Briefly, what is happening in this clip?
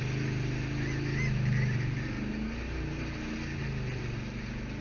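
Can-Am Outlander ATV engine revving up and down as it works through mud.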